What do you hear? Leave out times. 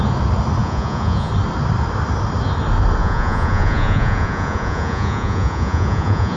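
Steady outdoor background noise.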